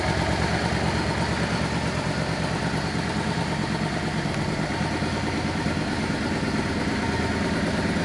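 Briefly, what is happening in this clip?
A 2007 Yamaha V-Star 650 Classic's air-cooled V-twin engine idling steadily.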